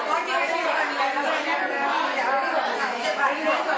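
Many voices at once, mostly women's, overlapping steadily in a large room.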